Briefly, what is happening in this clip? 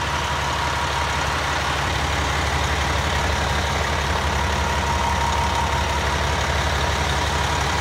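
Cummins ISM inline-six diesel engine of an International 7600 dump truck idling steadily.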